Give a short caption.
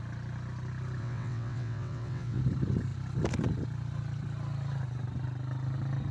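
Small motorcycle engine running steadily at low speed over a rutted, muddy dirt track.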